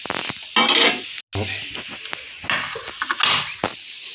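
A series of irregular metallic clicks and short scrapes: a steel slotted skimmer knocking and scraping against the kadhai and the plate as fried potato chips are lifted out and set down.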